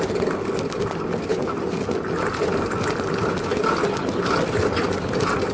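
A bike-share bicycle riding over asphalt: a steady rolling noise with many small rattles and clicks, as from the bike and its wire front basket shaking over the road surface.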